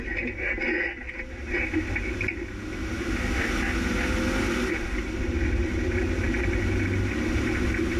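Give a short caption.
Engine of a rally vehicle heard on board, running at fairly steady revs under a constant low rumble of wind and road noise.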